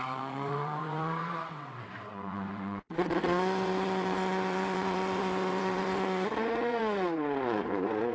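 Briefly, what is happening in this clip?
Rally car engines at high revs on a tarmac stage, in several short passes cut together, the revs climbing and dropping through gear changes.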